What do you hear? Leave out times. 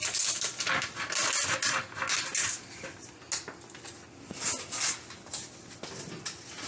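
Plastic scraping and clicking of a trigger-spray head being screwed onto a plastic spray bottle, in a run of short, irregular twists.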